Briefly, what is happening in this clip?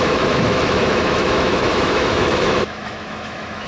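Work-site audio in several abrupt cuts.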